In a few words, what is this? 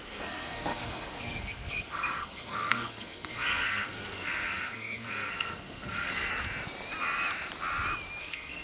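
bird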